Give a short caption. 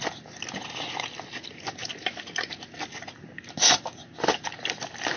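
A dog eating soft home-cooked food (chicken, cabbage, rice and lentils) from a deep bowl: irregular chewing, licking and smacking.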